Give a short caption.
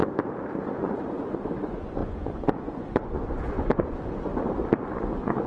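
Fireworks display going off.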